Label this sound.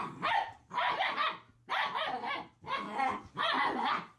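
dog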